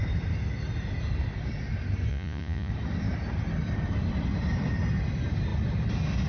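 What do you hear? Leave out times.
Freight train of intermodal well cars rolling past, a steady low rumble of steel wheels on rail.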